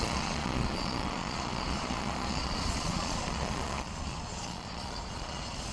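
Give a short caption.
Steady rumble of heavy traffic on a multi-lane urban highway, heard from a bridge above it.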